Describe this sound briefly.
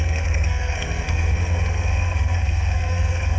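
Single-seater formula car's Renault engine running at speed on track, heard onboard with a heavy low rumble of wind on the microphone from the open cockpit. The engine pitch rises and falls as the car accelerates and slows.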